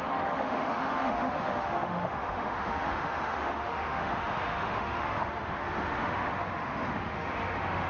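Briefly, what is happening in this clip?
Road traffic passing close by on a multi-lane street: steady tyre and engine noise.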